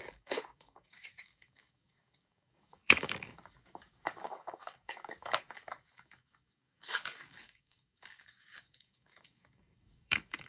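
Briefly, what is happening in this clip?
Plastic packaging of a 5 Surprise Mini Brands capsule being torn open and crinkled by hand, in irregular bursts of rustling with quiet pauses between.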